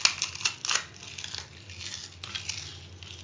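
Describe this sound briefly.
Crisp fried papri (maida and sooji dough wafers) being broken up by hand, crackling and crunching.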